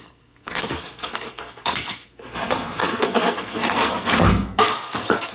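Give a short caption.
Cardboard packaging being handled during unboxing: rustling, scraping and light knocks.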